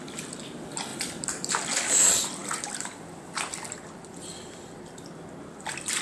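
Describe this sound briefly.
Bare feet splashing and sloshing through shallow floodwater standing on a tiled floor, step after step.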